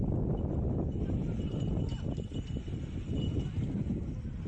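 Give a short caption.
Wind buffeting the microphone, a loud, uneven low rumble that rises and falls in gusts.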